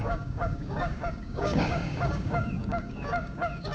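Geese honking in a rapid series of short calls, about three or four a second, without a break.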